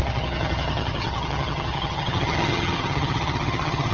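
Motorcycle engine idling with a steady, rapid beat; its note shifts slightly a little over two seconds in.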